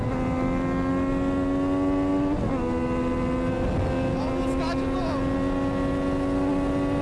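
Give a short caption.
Yamaha MT-09 inline three-cylinder engine with a full exhaust, accelerating at full throttle on a top-speed run, with wind rushing over the microphone.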